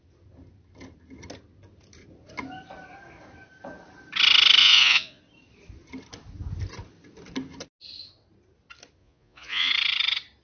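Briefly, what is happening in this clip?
Crescent-chested babbler (tepus pipi perak) calling in a cage.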